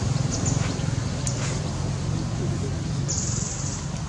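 A steady low rumble, with a few brief high chirps and a short high hiss near the end.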